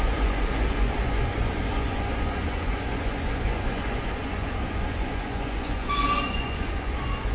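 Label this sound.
diesel locomotive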